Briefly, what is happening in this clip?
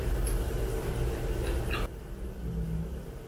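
Close-miked chewing of a mouthful of food, with a few short crisp crunches over a low rumble.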